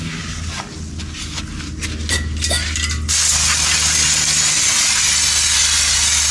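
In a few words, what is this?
compressed air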